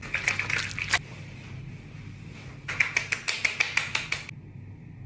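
Hands patting skin-care product onto the face in quick runs of light slaps, the longest starting about two and a half seconds in, over a faint steady hum.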